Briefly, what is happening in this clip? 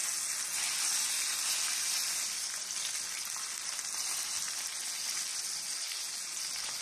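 Beef roast searing in hot oil in a cast iron skillet, sizzling loudly to build a crust.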